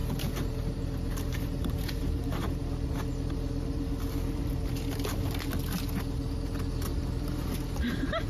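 Sleet and ice crunching and scraping as they are pushed by hand off a car's rear window, with scattered crackling clicks. Under it runs a steady low hum of an idling car engine.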